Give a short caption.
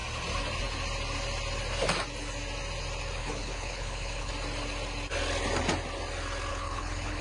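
Side-loading garbage truck's diesel engine running steadily while its hydraulic lifting arm grabs, lifts and empties wheelie bins, with a few sharp knocks from the bins and arm.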